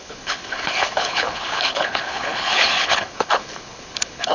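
Handling noise from a handheld camera being moved: rustling of clothing and fabric with a few sharp clicks, the loudest about a second in.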